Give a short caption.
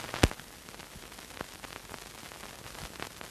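Old film soundtrack noise: a steady hiss with about a dozen sharp, irregularly spaced pops and clicks.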